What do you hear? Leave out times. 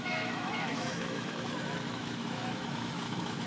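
A fire truck's engine running as it rolls slowly past, under the steady chatter of a roadside crowd.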